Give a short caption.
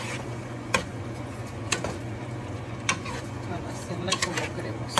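A spoon stirring shrimp pasta in a creamy sauce in a hot pot, knocking and scraping against the pot's sides in irregular clicks, over a low sizzle and a steady hum.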